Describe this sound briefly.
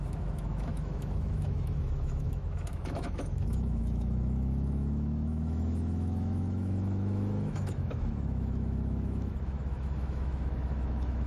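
VW Type 3's air-cooled flat-four engine, heard from inside the cabin while driving. Its note rises steadily as the car accelerates through a gear.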